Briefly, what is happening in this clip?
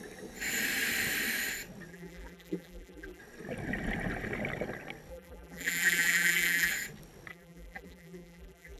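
Scuba diver breathing through a regulator underwater.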